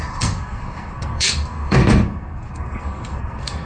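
Aluminium spar parts being handled and set down on a workbench: a few knocks and clicks, the loudest about two seconds in, over a steady low hum.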